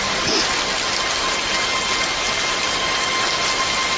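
Steady rain falling, with two short sounds near the start, about half a second apart.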